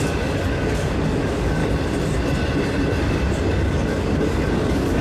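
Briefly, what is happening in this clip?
Empty intermodal double-stack well cars of a freight train rolling past, with a steady rumble and wheels clicking over the rail joints.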